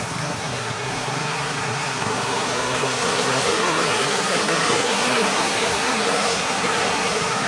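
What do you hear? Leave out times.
Road traffic passing close by: cars, motorcycles and trucks with engines running and tyres on the road.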